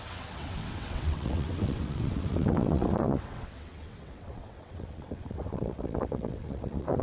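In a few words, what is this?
wind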